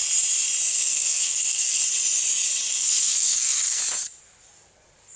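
Brazing torch flame hissing steadily on a refrigerator's refrigerant pipe joint, stopping abruptly about four seconds in.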